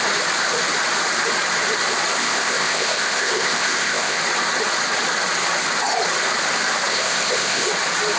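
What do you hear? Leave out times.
Steady trickling of water falling from a pool's rock waterfall feature.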